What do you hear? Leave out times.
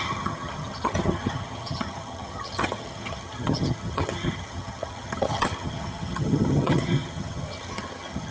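Tennis balls struck back and forth by racquets in a rally.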